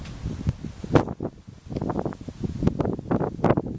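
Gusty wind buffeting the microphone, with the tree's leaves rustling. The gusts come unevenly, sharpest about a second in and again in the last two seconds.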